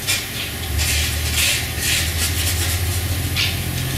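A fine paintbrush making several short, soft scratchy strokes on canvas, over a steady low hum.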